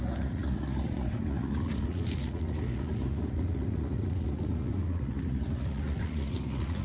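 A steady, low engine rumble that holds an even level throughout, with no revving and no distinct knocks or bangs.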